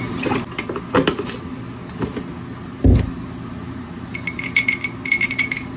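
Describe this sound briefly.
A few knocks and a single heavy thump on the counter.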